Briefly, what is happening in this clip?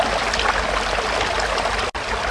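Steady bubbling and water noise from an aquarium's aeration, a stream of air bubbles rising through the tank water.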